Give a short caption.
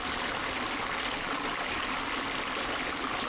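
Niagara Falls rushing steadily, the river's rapids pouring over the brink in an even, unbroken roar of water.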